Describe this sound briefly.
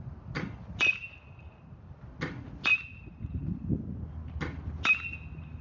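Baseball bat hitting pitched balls in a batting cage.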